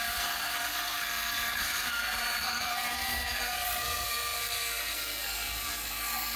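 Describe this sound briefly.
Align T-Rex 600 radio-controlled helicopter, in an MD500 Defender scale body, flying continuously: a steady rotor whir and drive whine whose pitch rises and falls as it manoeuvres.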